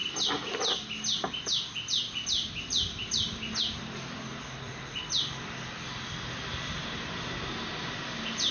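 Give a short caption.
Water splashing as whole Indian mackerel are washed by hand in a clay bowl, over outdoor insect and bird sounds.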